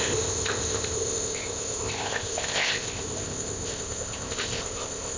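Insects trilling steadily in a high pitch, with a few faint rustles and ticks of handling.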